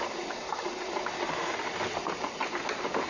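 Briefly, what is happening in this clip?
Krups 985 combination espresso and drip coffee maker running as it heats up with both sides switched on: a steady rattling noise with irregular clicks and pops.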